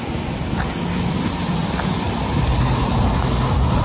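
Low rumble of a motor vehicle engine, growing louder toward the end, over outdoor background noise, with a few faint ticks about a second apart.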